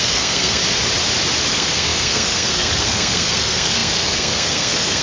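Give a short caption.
Steady, even hiss of rushing water from the man-made lazy river.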